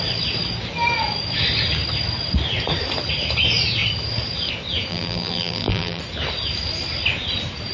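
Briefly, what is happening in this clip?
A dog eating rice off a plastic plate, giving a few sharp clicks and knocks.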